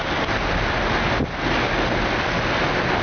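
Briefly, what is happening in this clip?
Heavy thunderstorm rain pouring down, with wind buffeting the microphone.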